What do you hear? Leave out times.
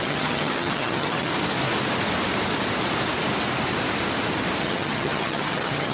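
Mountain stream rushing over boulders in small cascades of white water: a steady, even rush.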